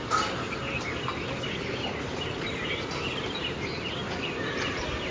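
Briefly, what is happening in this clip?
Outdoor ambience: birds chirping over a steady background noise.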